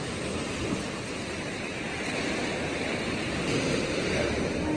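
Small waves breaking and washing up a sandy beach, swelling a little louder about three and a half seconds in.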